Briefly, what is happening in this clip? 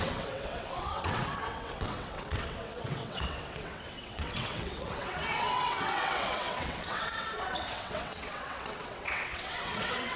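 Basketball bounced and dribbled on a hardwood gym floor during a game, with short sneaker squeaks and shouted calls ringing in a large hall.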